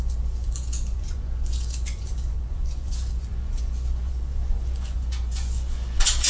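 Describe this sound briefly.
Steel folding welding table rattling and clinking as it is handled and set upright on its legs.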